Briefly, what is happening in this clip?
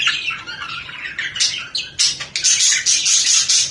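Budgerigar warbling: a long run of quick high chirps, clicks and chatter.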